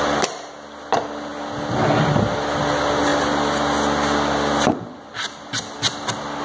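Thin wooden trim strips knocking against the door panel and workbench as they are handled and set in place: a series of sharp wooden knocks, the loudest about four and a half seconds in, with a quicker run of lighter taps near the end, over a steady low hum.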